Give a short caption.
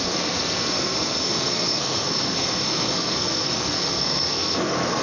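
Steady, loud din of giant gas engines running in a steel-mill engine house: a dense, unbroken machinery roar with a steady high-pitched whine over it.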